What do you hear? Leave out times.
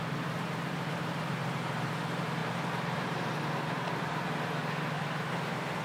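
Steady background hum and hiss with no distinct events: a constant low hum under an even hiss, with nothing else standing out.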